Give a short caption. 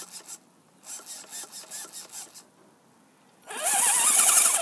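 RC 4x4 crawler truck's electric motor and gearbox whining in throttle bursts while it climbs a steep dirt slope. The pitch rises and falls with motor speed.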